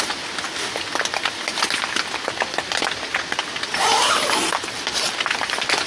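Rustling and crinkling of a nylon tent door and a raincoat as someone handles the tent doorway, with many irregular sharp ticks and a brief louder rustle a little past the middle.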